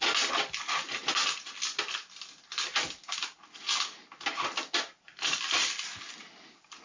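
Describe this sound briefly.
Rummaging in a plastic small-parts drawer cabinet: a run of irregular clicks and clatters as drawers are worked and small parts rattle inside them.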